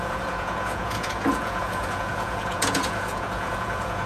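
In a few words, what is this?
knife chopping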